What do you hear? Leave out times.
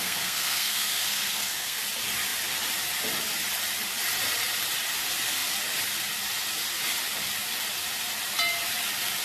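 Chopped vegetables (pumpkin, onion and sweet peppers) sizzling steadily in hot oil in a preheated pot while being stirred with a spoon, with a few brief knocks of the spoon against the pot.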